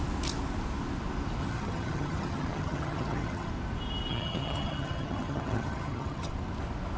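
City street ambience: a steady low rumble of traffic on wet roads. A brief high-pitched squeal sounds about three and a half seconds in, and there are a few sharp clicks.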